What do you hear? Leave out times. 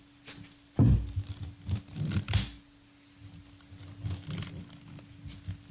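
Fabric filter wrap rustling and stretching as hands work its elastic edge down over a round pleated air filter, in irregular scuffs.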